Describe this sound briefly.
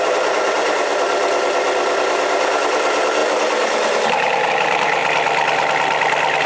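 Corvette Z06's supercharged 6.2-litre V8 starting through its quad-tip exhaust.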